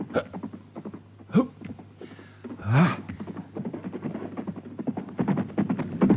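Galloping horse's hoofbeats, a fast even patter that grows louder through the second half. Before it come a few scattered knocks and a short rising call about two and a half seconds in.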